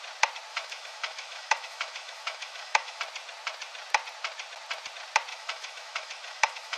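Vinyl-style crackle and pops used as a lo-fi intro effect in an R&B track: a thin, trebly hiss of small clicks with no bass, with a louder pop about every second and a quarter.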